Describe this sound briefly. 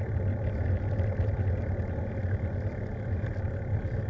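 Steady low rumble of a bicycle ride, tyres rolling on the road with wind on the microphone.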